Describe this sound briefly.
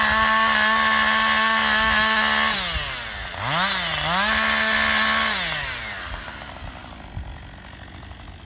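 Two-stroke chainsaw run at full throttle in five long stretches while cutting at the base of a dead tree, easing off and revving back up between them.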